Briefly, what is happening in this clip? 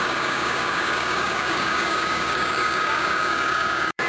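Massey Ferguson 240 tractor's three-cylinder diesel running steadily, driving a flour chakki through its PTO shaft as it grinds wheat, with a steady high whine from the mill.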